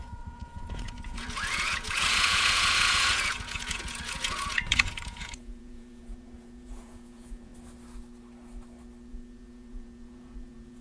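Bernina sewing machine with a twin needle sewing a knit hem, running evenly for about two seconds a little way in, then stopping. A quiet steady hum follows.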